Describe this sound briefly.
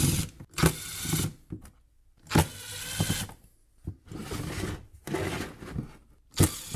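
Ridgid cordless driver backing screws out of a charger's metal case, running in many short bursts with pauses between them.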